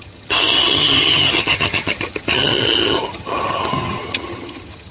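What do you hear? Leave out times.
Hands handling multimeter test leads and probes.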